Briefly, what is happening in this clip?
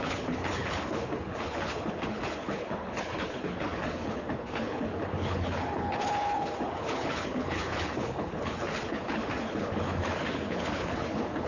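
Passenger train running at speed.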